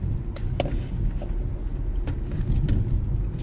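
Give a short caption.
Car cabin noise while driving: a steady low rumble of engine and road noise heard from inside the car, with a few faint clicks.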